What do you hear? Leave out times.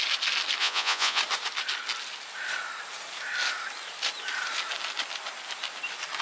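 Silicone pastry brush dabbing and stroking melted butter over crusty baked flatbread, making quick, rapid ticking and crackling taps in runs.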